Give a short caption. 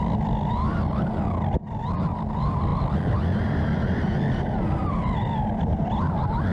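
Hobbywing SCT 3600kv brushless motor and geared driveline of a 1:8 scale electric R/C buggy whining up and down in pitch as the throttle is worked, over a steady rumble of tyres on the dirt track, heard from a camera mounted on the chassis.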